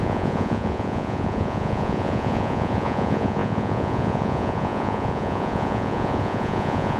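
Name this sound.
train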